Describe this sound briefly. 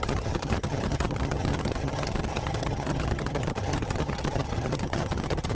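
Porsche 914's 2.0-litre air-cooled flat-four engine running steadily at highway cruising speed, mixed with wind and road noise through the open targa top.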